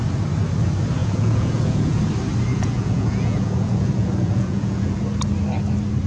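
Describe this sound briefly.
Steady low rumble of outdoor background noise.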